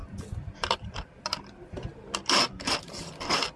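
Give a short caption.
Small hard plastic parts of a model tank kit clicking and clattering as they are handled, pressed together and set down on a desk, with runs of quick clicks.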